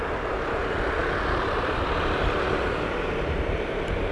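Steady running noise of a moving vehicle: engine hum with road and wind rumble, even throughout.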